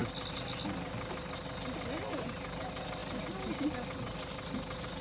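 Insects chirping in a steady, high-pitched chorus of fast pulsing trills.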